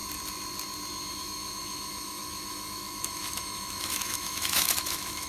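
Plastic bag rustling as a hand moves harvested swiftlet nests, with scattered small clicks and a louder rustle about four and a half seconds in. Under it runs a steady whine of several high tones.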